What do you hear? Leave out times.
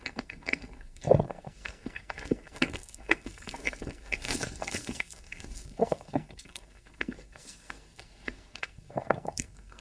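Close-miked wet chewing and smacking of a mouthful of soft chocolate roll cake with Oreo cream filling, irregular and continuous.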